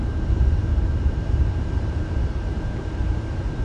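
A window air conditioner running with a thin steady whine, over a steady low rumble.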